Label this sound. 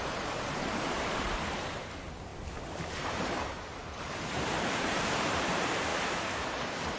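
ocean waves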